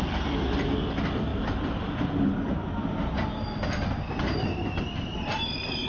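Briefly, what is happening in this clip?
A freight train of open box wagons running past behind a Class 66 diesel locomotive, with clicking and high-pitched wheel squeal from the wagons.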